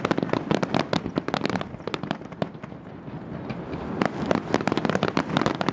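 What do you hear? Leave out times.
A dense barrage of aerial firework shells bursting, many bangs and crackles overlapping without a break.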